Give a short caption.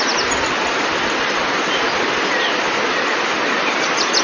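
Waterfall rushing steadily over rocks.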